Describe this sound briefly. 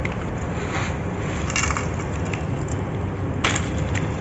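A clear plastic bag crinkling in short crackles as it is handled and pulled away from lumps of multani mitti (Fuller's earth clay) on a steel plate.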